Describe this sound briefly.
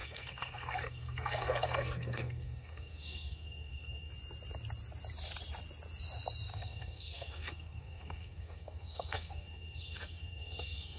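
Tropical forest insects droning steadily at a high pitch.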